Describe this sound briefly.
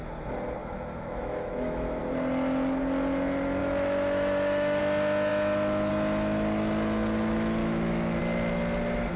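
Air-cooled flat-six of a Spec911 Porsche 911 race car heard from inside the cabin, running at racing load: it pulls up through the gears with its pitch rising and dropping back at each upshift.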